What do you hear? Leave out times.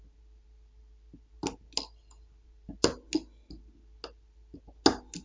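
Camera flex-cable connectors on a Samsung Galaxy S24 Ultra main board being popped off their board-to-board sockets with a pry tool. About a dozen small, sharp clicks come in scattered pairs and clusters.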